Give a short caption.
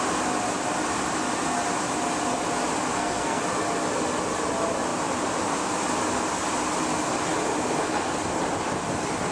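Siemens S200 light rail car running through a tunnel, heard from inside the car: a steady rumble of wheels on rail with a whine that slowly falls in pitch.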